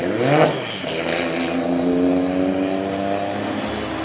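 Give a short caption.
Nissan Skyline R34's straight-piped RB26 twin-turbo inline-six revving hard, its pitch climbing and falling again and again, with several sharp drops and re-rises as the throttle is lifted and reapplied.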